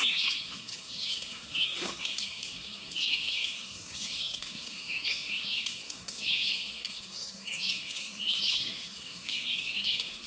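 Wild birds chirping, short calls repeated about once a second, with a few faint clicks close by.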